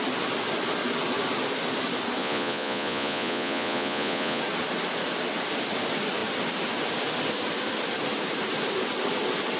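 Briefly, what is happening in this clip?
QSQ-2200 multi-blade stone cutting machine, its stack of segmented circular saw blades spinning and cutting a stone block under cooling water spray. It makes a loud, steady hissing rush that does not change.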